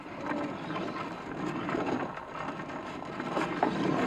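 Plastic Sit 'n Spin toy spinning, its turntable whirring and scraping steadily, growing louder toward the end as it turns faster.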